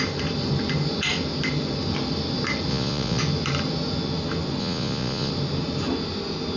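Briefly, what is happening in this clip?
Scattered sharp metallic clicks and clinks, some in pairs and short bunches, from a socket ratchet and steel tools tightening the cam timing-gear bolts on a Ford flathead V8 block.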